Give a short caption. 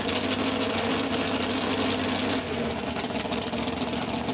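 Pro street four-wheel-drive pulling truck's engine idling steadily and loud while hooked to the pulling sled.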